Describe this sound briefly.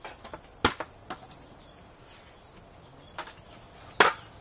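Green bamboo poles knocking and clacking in sharp, irregular strikes as they are handled and fitted into a shelter frame, over a steady high-pitched drone of jungle insects.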